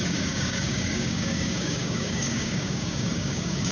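Steady low rumble with an even hiss over it, and two faint short high clicks in the second half.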